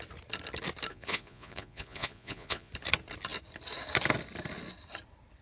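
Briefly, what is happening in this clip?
Ratchet on a spark plug socket and extension clicking irregularly while a spark plug is backed out of its well, with metal-on-metal taps and rattles.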